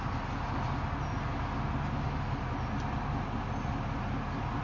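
Duramax 6.6 L V8 turbo-diesel of a 2020 GMC Sierra 2500HD idling, a steady low hum heard from inside the cab, with a faint click about three seconds in.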